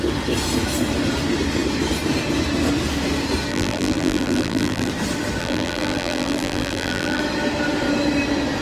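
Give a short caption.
Freight cars of a mixed manifest train (covered hoppers, a lumber flatcar, boxcars) rolling past at speed. Their wheels make a steady rumble and clatter on the rails, with a steady humming tone running through it.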